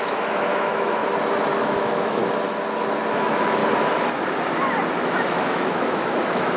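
Steady rushing noise of wind and river water, with a faint steady hum from the container ship's machinery that fades about halfway through.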